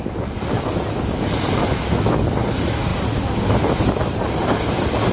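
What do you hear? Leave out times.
Wind buffeting the microphone over the wash of river water and a low steady engine drone from a general cargo ship underway.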